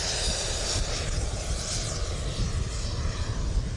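L-39 jet trainer's turbofan climbing away: a steady rushing jet noise whose high whine fades and drops as the plane recedes.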